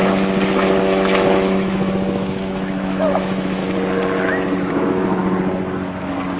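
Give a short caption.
A young German shepherd splashing and wading through a shallow river as it fetches a stick.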